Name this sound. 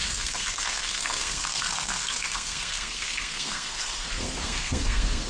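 footsteps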